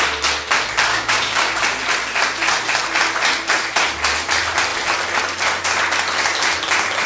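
Audience applauding: a dense, continuous run of handclaps.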